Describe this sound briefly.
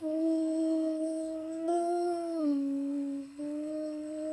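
A woman humming long held notes in a small room.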